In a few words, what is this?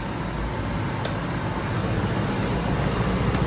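ladle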